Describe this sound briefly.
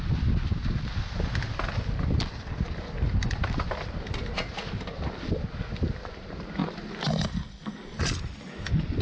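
Mountain bike riding over a rough dirt singletrack, heard through an action camera.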